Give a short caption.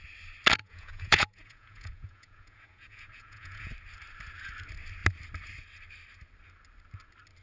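Skiing or riding through deep powder snow: a steady hiss of snow sliding, over a low rumble.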